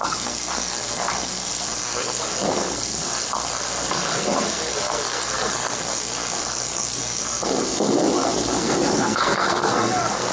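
Candlepin bowling alley sound: faint background voices and a few scattered knocks. Then, from about seven and a half seconds in, a louder rolling rumble of a ball down the lane, ending in a clatter of candlepins being struck.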